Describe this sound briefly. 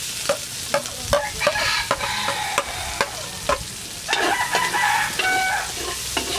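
Sliced onion and garlic sizzling in hot rendered pork fat in a steel wok, with a metal spatula clicking and scraping against the pan as it is stirred.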